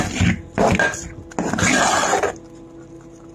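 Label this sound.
spoon on pot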